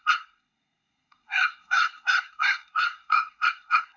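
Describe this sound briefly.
Titanium pot-style turkey call played with a striker, giving three runs of rhythmic turkey yelps separated by short pauses.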